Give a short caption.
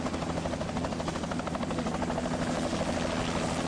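Bell 206L LongRanger helicopter hovering just above its pad and settling down, the main rotor's fast, steady blade chop over the hum of its turbine engine.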